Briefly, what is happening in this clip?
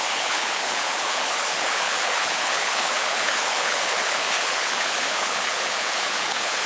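Mountain stream rushing over rocks in small cascades, a steady rush of water.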